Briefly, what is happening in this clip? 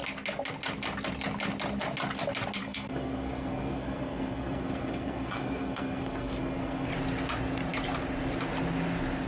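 Restaurant kitchen work sounds: a steady machine hum under scattered clinks and knocks of dishes and utensils.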